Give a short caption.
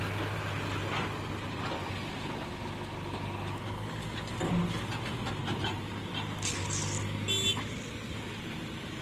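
Heavy diesel engines of backhoe loaders and tipper trucks running steadily while soil is dug and loaded.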